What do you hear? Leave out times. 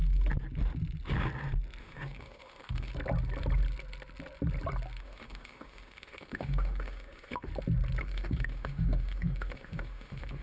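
Water rushing and sloshing as heard through an underwater camera housing while a freediver swims, with scattered knocks.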